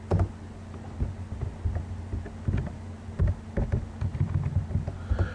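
Computer keyboard being typed on: a few scattered keystrokes, then a quicker run of clicks in the second half.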